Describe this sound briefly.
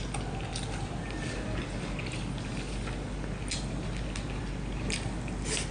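Close-miked eating by hand: fingers mixing rice and vegetable curry on a banana leaf and wet, squishy chewing.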